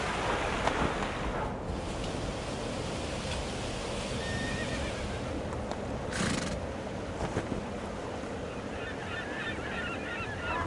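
Steady outdoor rushing noise, with birds calling in short curving calls over the last couple of seconds.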